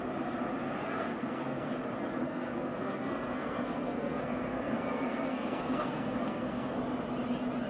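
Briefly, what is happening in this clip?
A field of NASCAR Cup stock cars' V8 engines droning steadily together as the pack files in line toward and onto pit road for pit stops.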